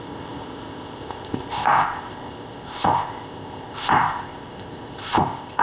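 Chef's knife slicing through bell peppers and knocking on a wooden cutting board: about six sharp chops, roughly a second apart, coming closer together near the end.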